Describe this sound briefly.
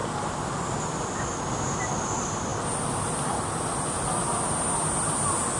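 Cicadas droning in the roadside trees.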